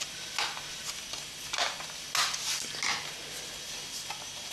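Four sharp plastic clicks over about two and a half seconds as an HP G62 laptop's hard-drive bay cover is pressed down and snaps into its clips.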